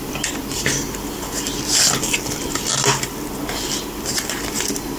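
Glossy tarot cards being handled: a few faint clicks and short swishes as cards are slid and tapped against the deck and table, with a sharper snap about three seconds in.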